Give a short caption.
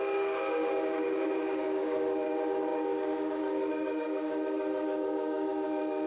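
Train whistles and horns blowing in a long, steady blast.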